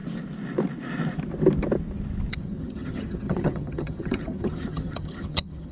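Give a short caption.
Small handling clicks and rustles of a baitcasting rod and reel being worked by hand.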